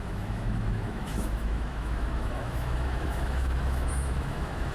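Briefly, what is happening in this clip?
Road traffic on a wet city street: a steady low rumble of engines.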